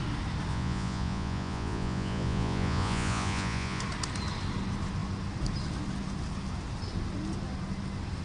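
Flock of feral rock pigeons feeding: wings fluttering as birds shift and take off, with some cooing, over a steady low hum of road traffic.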